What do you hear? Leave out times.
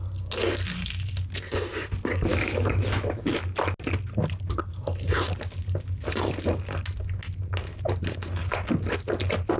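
Close-miked crunching and chewing of crispy fried chicken coated in cheese sauce: irregular crackly bites and chews throughout, over a steady low hum.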